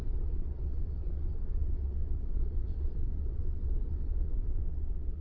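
Steady low outdoor rumble with no voices.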